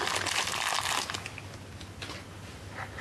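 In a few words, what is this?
plastic wrapping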